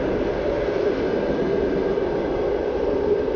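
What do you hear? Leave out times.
Russian passenger train carriages rolling away over the rails: a steady rumble of wheels on track that slowly fades as the train recedes.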